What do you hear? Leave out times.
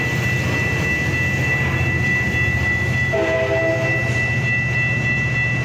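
Metra diesel-hauled commuter train passing at a grade crossing: a continuous low engine hum and the rumble of bi-level passenger cars rolling over the rails, with a steady high ringing tone.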